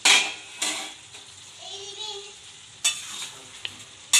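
A metal spoon stirring chicken in a kadai, with four sharp clanks of metal on the pan; the first, about a quarter second in, is the loudest. A faint sizzle runs underneath as the pieces are turned to check whether they have cooked through.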